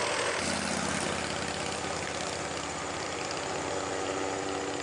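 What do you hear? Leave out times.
Helicopter engine and rotor running steadily overhead while it flies an aerial tree-trimming saw on a long line.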